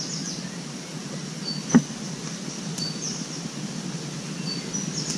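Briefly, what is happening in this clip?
Insects chirping in short, repeated high trills over steady outdoor background noise.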